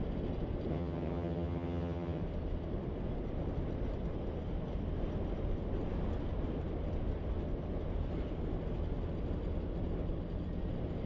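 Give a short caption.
Motorcycle being ridden along a road.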